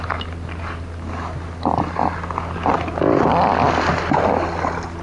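Handling noises as a fishing rod is taken up by its reel seat: short scraping and rasping sounds with a few sharp clicks, busiest about three seconds in.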